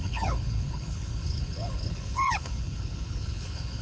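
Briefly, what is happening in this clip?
Macaques giving a handful of short squeaky calls that fall in pitch.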